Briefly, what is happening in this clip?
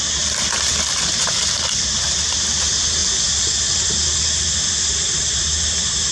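Steady, high-pitched drone of insects.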